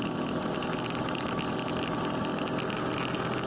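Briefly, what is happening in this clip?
Motorcycle engine running at road speed.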